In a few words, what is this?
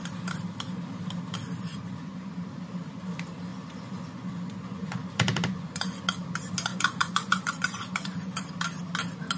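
spoon and bowl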